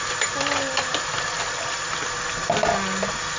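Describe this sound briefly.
Kitchen faucet running steadily into the sink, with light clicks and clinks of dishes being handled under the water.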